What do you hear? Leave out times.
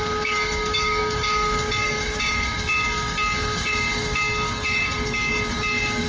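Steam locomotive FEC 148 working a passenger train, its exhaust beating in a steady pulsing rhythm while its restored Nathan six-chime steam whistle sounds one long held chord.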